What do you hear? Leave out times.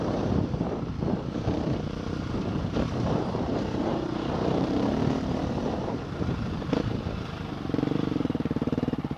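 KTM EXC enduro motorcycle's single-cylinder engine pulling up a loose gravel climb.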